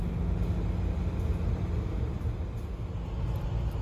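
Steady low engine rumble with a constant hum.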